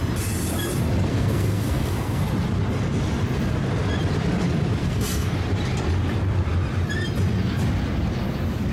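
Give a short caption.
Freight cars of a Norfolk Southern train rolling past close by: a steady low rumble of steel wheels on rail, with wheel clicks.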